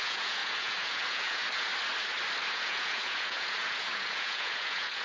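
An audience applauding, greeting a performer who has just been introduced. The clapping starts suddenly and holds steady.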